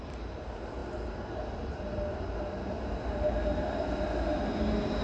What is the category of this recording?
Soundscapes > Urban